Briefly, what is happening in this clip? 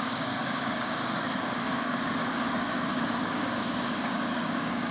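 New Holland TX64 Plus combine harvester running as it cuts winter barley: a steady machine drone with a few held tones, growing slowly louder as it comes closer.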